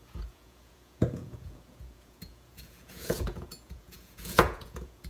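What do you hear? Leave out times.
Kitchen knife slicing a whole carrot into rounds, each cut ending in a sharp knock of the blade on a plastic cutting board.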